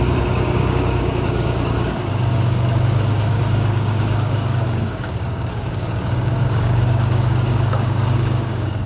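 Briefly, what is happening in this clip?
Heavy diesel engines of earthmoving machinery running with a steady low drone that swells and eases now and then.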